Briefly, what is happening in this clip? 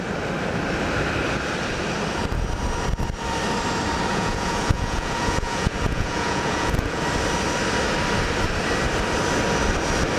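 Boeing 737's CFM56 jet engines running with a steady whine over the hiss of heavy rain as the airliner taxis on a soaked runway.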